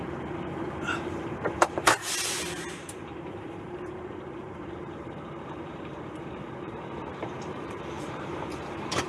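Semi-trailer truck engine idling, heard inside the cab, with a couple of sharp clicks and then a short hiss of air about two seconds in. Two more clicks come near the end as the truck starts to move.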